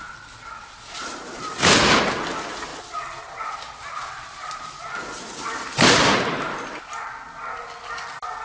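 Two rifle shots about four seconds apart, each with a long echo, from a Browning MK3 semi-automatic rifle in .300 Win Mag. Hunting hounds bay faintly between and after the shots.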